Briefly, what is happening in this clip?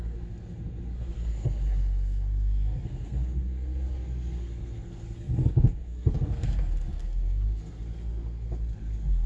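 SUV engine running at low speed, heard from inside the cabin: a steady low rumble whose pitch steps up and down as the vehicle is manoeuvred.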